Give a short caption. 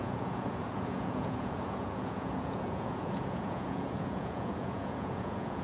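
Steady outdoor background noise with insects trilling continuously throughout.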